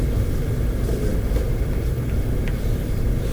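Steady low room rumble, with a couple of faint taps of chalk on a blackboard as something short is written.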